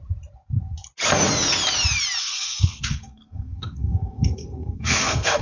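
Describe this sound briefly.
Screws being driven into the metal slide-rail bracket of a desk's keyboard tray, with tool and handling noise.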